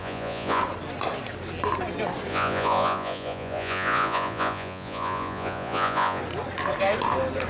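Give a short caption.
Background voices of players and spectators talking, with frequent short, sharp pops of pickleball paddles striking hard plastic balls scattered throughout, over a low steady hum.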